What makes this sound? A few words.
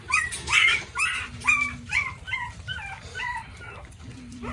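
puppy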